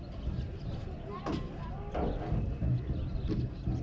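Outdoor harbour ambience: wind rumbling on the microphone, with faint distant voices. Two sharp knocks come about a second and a half and two seconds in, the second the louder.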